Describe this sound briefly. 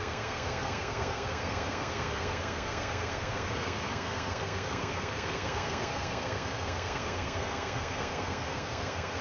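Steady jet airliner cabin noise: the even roar of engines and rushing air heard from inside the cabin, with a low hum underneath.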